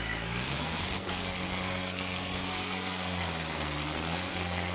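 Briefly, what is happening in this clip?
Diesel tractor engines running hard, their engine speed sagging and picking back up several times as if lugging under load.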